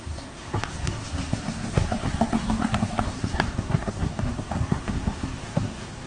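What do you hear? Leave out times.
Wire whisk beating a thick, creamy mixture in a glass bowl.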